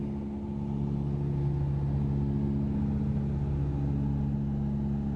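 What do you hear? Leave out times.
Cabin drone of a Tecnam P2006T's two Rotax 912 four-cylinder engines and propellers in steady cruise.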